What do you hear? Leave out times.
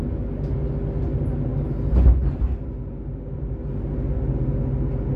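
Solaris Trollino 12 IV trolleybus driving: a steady electric drive hum over road noise.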